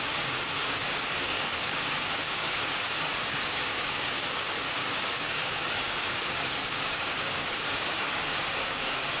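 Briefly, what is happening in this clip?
Heavy rain falling on trees, leaves and a flat rooftop: a steady, unbroken hiss with no let-up.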